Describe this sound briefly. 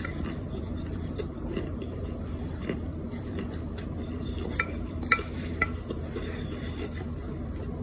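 Metal spoon scraping and clinking against a glass dish while scooping crumbles of cornstarch, in scattered small clicks and scrapes.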